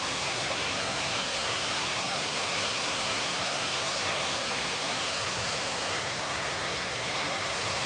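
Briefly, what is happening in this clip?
Water pouring over a concrete dam spillway and churning white in the channel below: a steady, even rush of falling water.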